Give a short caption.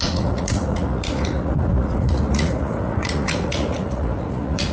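Lego bricks clicking as they are pressed together and handled: faint, irregular sharp plastic clicks.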